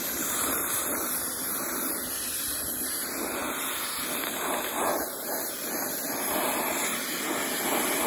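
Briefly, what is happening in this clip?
Harbor Freight gravity-feed hand-held soda blaster spraying regular baking soda on compressed air against a rusty steel wheel.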